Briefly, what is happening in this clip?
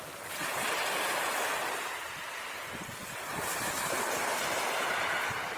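Small sea waves washing onto a shoreline.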